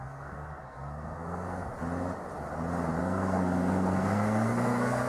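Flatbed tow truck's engine revving, its pitch climbing in several steps and getting louder about two and a half seconds in, over steady road and wind noise.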